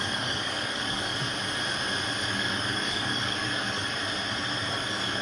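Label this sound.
stove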